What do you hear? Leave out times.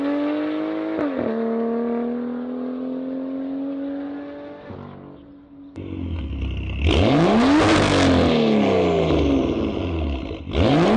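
BMW F87 M2's turbocharged straight-six through an Armytrix straight-pipe valvetronic exhaust. It accelerates hard with two upshifts and fades into the distance.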